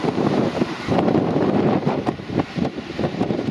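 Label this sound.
freight train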